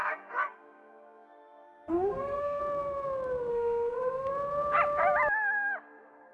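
A canine howling: three quick yips, then one long howl of about three seconds that sags slightly in pitch and rises again, breaking into short yelps near the end.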